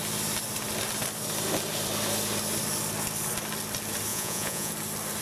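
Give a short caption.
Warthog hydrojetting nozzle blasting high-pressure water through a blocked 4-inch pipe, cutting through the blockage: a steady hiss of spray with a low steady hum underneath.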